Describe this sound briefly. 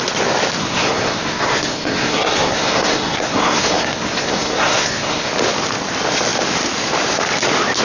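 Footsteps pushing through ferns and brush undergrowth, foliage swishing.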